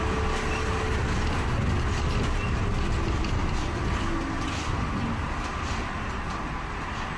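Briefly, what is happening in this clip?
A city bus driving, heard from inside the cabin: a steady low engine and road rumble.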